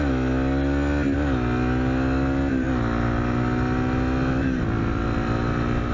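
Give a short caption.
Dirt bike engine running at low revs.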